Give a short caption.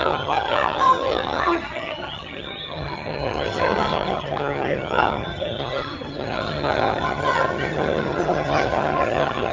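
Several voices talking and calling out over each other, the overlapping chatter and shouts of players and onlookers at a football match, with no one voice standing out.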